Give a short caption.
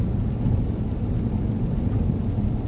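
Steady low rumble of a car driving on a rain-soaked highway, heard from inside the cabin: engine and tyres on the wet road, with rain on the car.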